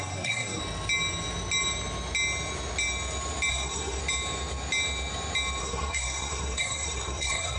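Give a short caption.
A lashup of several EMD diesel-electric freight locomotives passes at close range. Their engines give a steady deep rumble, under high whining tones with a regular rapid ticking.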